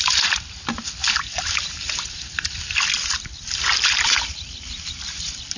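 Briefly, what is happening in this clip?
Shallow muddy water sloshing and splashing in irregular bursts as hands grope through a mud puddle.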